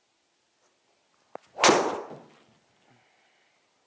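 Golf driver striking a ball off a tee in an indoor simulator bay: one loud, sharp impact a little under two seconds in that dies away over most of a second, just after a brief click.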